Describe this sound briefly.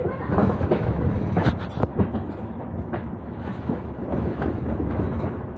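Bus on the move, heard from inside: a steady engine and road rumble, with irregular knocks and rattles from the bodywork about half a dozen times.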